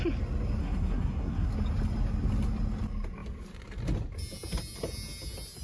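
Old pickup truck's engine and road rumble heard from inside the cab while driving on a dirt track. The steady engine hum drops away about three seconds in, leaving quieter scattered knocks and rattles.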